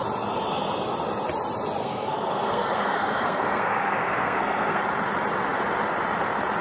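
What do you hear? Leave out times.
A run of clicks and knocks as a hand-held Bernzomatic gas torch on a yellow MAPP-type cylinder is readied.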